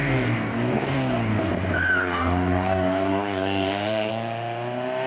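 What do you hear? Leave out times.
Hatchback race cars, a Seat Ibiza among them, accelerating hard up a hill-climb course one after another. Each engine climbs in pitch and drops back at every upshift, and the pitch falls steeply as a car passes close by.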